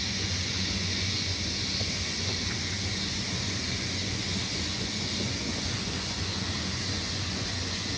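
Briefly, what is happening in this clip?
Coal train's cars rolling steadily past on the rails: a continuous rumble with a high rushing noise from the wheels on the track.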